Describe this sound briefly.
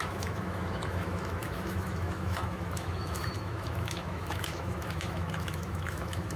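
A gloved hand squeezing and kneading sticky ground-chicken and tapioca-starch meatball dough in a plastic bowl: wet squelching and squishing with many small scattered clicks, over a steady low hum.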